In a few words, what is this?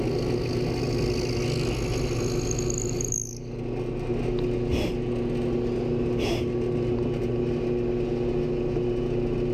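drill press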